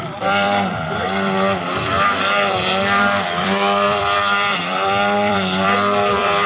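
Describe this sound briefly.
Engine and propeller of a large aerobatic RC model Extra 330SC in flight. The pitch rises and falls as the throttle is worked through the manoeuvres.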